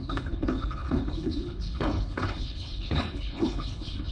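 Hand tools and metal parts clinking and knocking during work on a scooter's rear shock absorber mounting bolts: a handful of sharp, irregular hits, the loudest about two and three seconds in.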